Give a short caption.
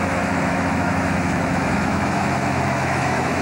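Diesel engines of loaded logging trucks passing close by one after another, a steady heavy engine drone whose pitch shifts as each truck goes past.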